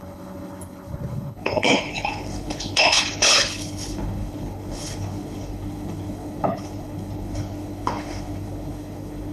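A glass pan lid lifted off a frying pan and set down, with several sharp clattering knocks about one and a half to three and a half seconds in. Later, two lighter taps of a spatula against the nonstick pan.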